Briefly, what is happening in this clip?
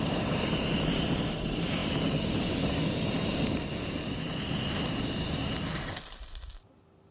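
Butane kitchen blowtorch burning with a steady rushing hiss and a high whistling tone as it sears salmon nigiri.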